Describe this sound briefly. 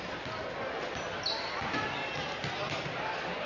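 Basketball bouncing on a hardwood gym floor, with a few short high sneaker squeaks over the steady chatter of voices in the gym.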